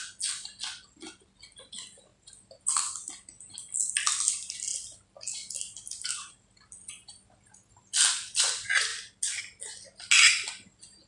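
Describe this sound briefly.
Close-up eating sounds: a person chewing rice noodles with spicy pounded salad and fresh vegetables, with many short, crisp crunches and clicks.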